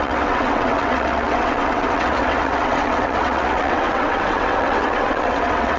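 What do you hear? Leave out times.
Diesel engine of a Fortschritt E303 self-propelled mower running steadily, heard from inside the cab.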